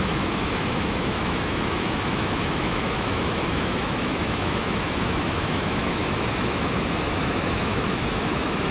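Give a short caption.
A waterfall pouring over a rock ledge into a pool, a steady rushing of water.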